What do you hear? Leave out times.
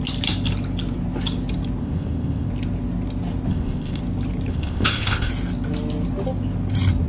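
Close-up eating sounds: cooked crab shells being cracked and picked apart by hand.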